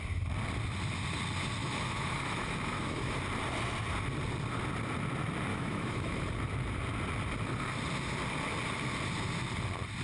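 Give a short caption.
Steady, loud rush of freefall wind blasting a helmet-mounted GoPro's microphone.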